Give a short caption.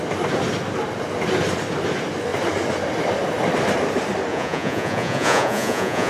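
Double-stacked container wagons of a freight train rolling past: a steady rumble of steel wheels on rail, with wheels clicking over rail joints.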